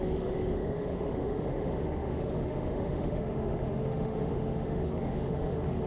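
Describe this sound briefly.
Double-decker bus's diesel engine and road noise from the back seat of the lower deck while under way at speed: a steady drone with a few held engine tones and a faint high whine.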